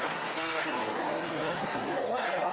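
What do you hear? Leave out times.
A pack of Bomber-class stock cars racing together on a short oval, several engines running hard at once, their pitches rising and falling as the cars pass and change throttle.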